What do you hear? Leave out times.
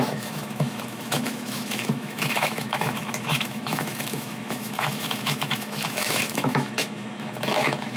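A phone delivery package being unwrapped by hand: irregular crinkling and tearing of plastic wrapping and bubble wrap, with several sharper crackles and knocks.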